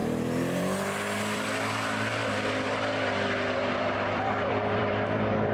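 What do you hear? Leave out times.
Turbocharged first-generation Chevrolet Camaro drag car idling with a steady low rumble.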